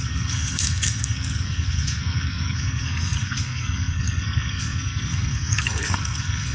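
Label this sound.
water splashing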